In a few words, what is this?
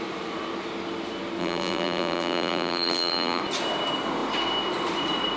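ambient noise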